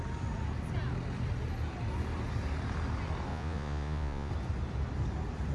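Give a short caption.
Steady rumble of road traffic, with people talking nearby.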